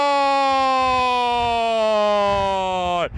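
A Spanish-language football commentator's long drawn-out goal cry, one held "gooool" that slowly falls in pitch and breaks off shortly before the end.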